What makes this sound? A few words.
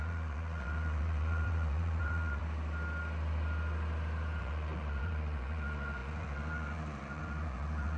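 wheel loader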